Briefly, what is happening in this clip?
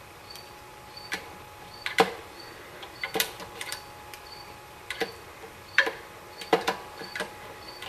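Scattered light metal clicks and taps as valve keepers are lifted off a Cummins cylinder head with a magnet pickup tool.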